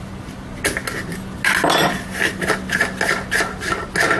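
Small steel parts clinking and scraping as a pin wrench and the flange nut of a drill grinding-disc arbor are worked by hand: a run of light clicks, with a louder clatter about two seconds in.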